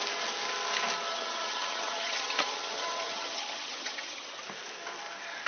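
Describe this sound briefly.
Heavy rain falling steadily, with faint held tones beneath it and a few scattered ticks.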